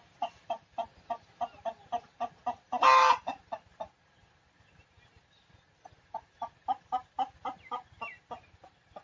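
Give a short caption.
Desi chickens clucking in runs of quick, evenly spaced clucks.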